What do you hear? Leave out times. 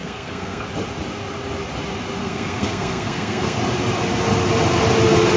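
Korail Class 8200 electric locomotive hauling a Mugunghwa passenger train as it approaches along the platform.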